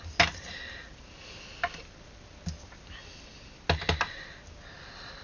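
Wood-mounted rubber stamp being tapped on an ink pad and pressed onto cardstock on the desk: about six sharp, separate knocks and clicks, two of them close together past the middle.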